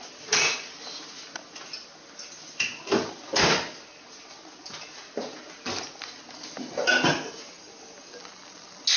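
Clunks and knocks of kitchen doors and a drink can being fetched and set down on a stone countertop, then, about nine seconds in, the sharp crack and short hiss of the can's ring-pull being opened.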